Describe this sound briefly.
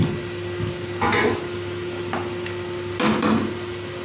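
A spoon clinking and knocking against a cooking pot, irregularly, as a chicken curry is stirred. A steady low hum runs underneath.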